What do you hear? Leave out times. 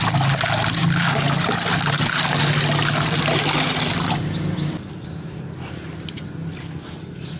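Soaked sand-cement discs crumbled by hand over a bucket of water, wet grit trickling and pattering into the water. It comes in three spells.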